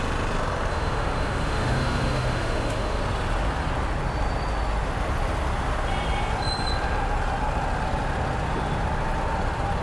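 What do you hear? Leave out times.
BMW G310R motorcycle riding in traffic.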